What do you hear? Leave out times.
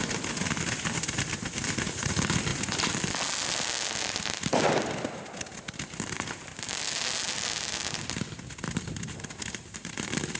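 A chained battery of category 2 roman candles firing in quick succession: a dense, unbroken stream of shots as coloured stars are launched, swelling a few times to louder surges.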